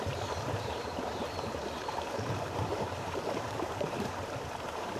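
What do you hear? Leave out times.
Water running steadily down a narrow concrete-lined forest channel and spilling over a small step, a continuous rushing and gurgling.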